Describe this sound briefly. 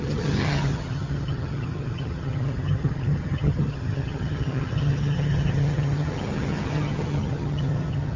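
A Toyota's engine running as heard from inside the cabin while driving.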